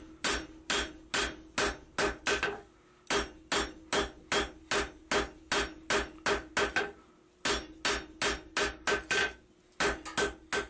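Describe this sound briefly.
Hand hammer striking red-hot spring steel on an anvil, drawing the bar down to a flat taper.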